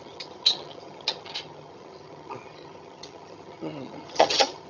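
Light clinks and taps of a glass beer bottle being handled, then drinking from it about four seconds in, with a short falling gulp and a louder cluster of clicks of glass at the mouth.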